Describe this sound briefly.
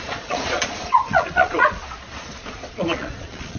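People's voices: short, indistinct vocal sounds and exclamations in a few bursts.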